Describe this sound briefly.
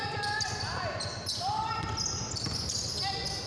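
Basketball game in a large hall: the ball bouncing on the hardwood court amid players' calls and echoing footfalls.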